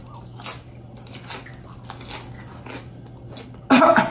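Nacho tortilla chips being bitten and chewed close to the microphone: a string of short, sharp crunches. A brief voice sounds about four seconds in.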